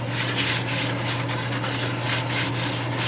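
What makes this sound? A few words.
paper towel rubbing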